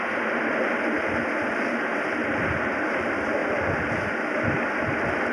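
Wind rushing over a phone's microphone, a steady hiss with irregular low buffeting thumps.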